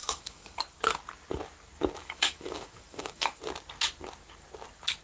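Close-miked biting and chewing of crunchy food: a run of sharp, irregular crunches.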